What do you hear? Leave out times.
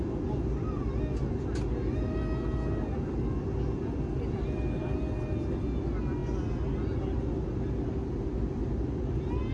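Steady cabin roar of an Airbus A320neo airliner on descent: engine and airflow noise heard from a window seat beside the engine.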